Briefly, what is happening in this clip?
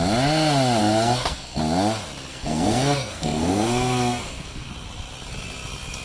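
Chainsaw cutting a log, its engine pitch rising and sagging over and over as the chain bites and frees.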